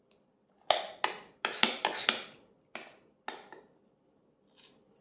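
A metal spoon scraping and clinking against the inside of a ceramic bowl as cake batter is scraped out into the tin: a series of sharp clicks and scrapes from about half a second in to about three and a half seconds in.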